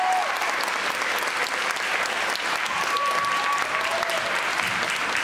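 Audience applauding steadily, with a couple of high cheers, one near the start and one about three seconds in.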